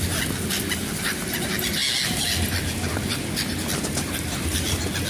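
Flock of swans, gulls and pigeons at the water's edge: scattered short calls and rustles, with one louder call about one and a half seconds in, over a steady low rumble.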